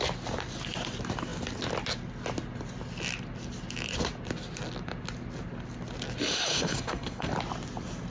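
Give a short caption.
A stuck zipper being tugged and worked by hand.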